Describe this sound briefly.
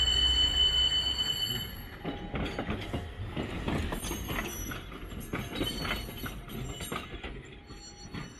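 Kagoshima City streetcars on grass-covered track. The first tram passes close with a low rumble and wheel clicks.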